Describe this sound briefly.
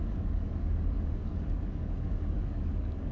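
Steady low road and engine rumble heard from inside a car's cabin while it drives along at a constant pace.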